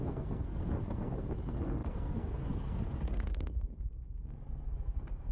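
Heavy wind rushing and buffeting over the camera microphone, over a deep rumble, as on a fast ride in an open vehicle. About three and a half seconds in, the rushing hiss cuts off sharply, leaving the low rumble and a few sharp knocks.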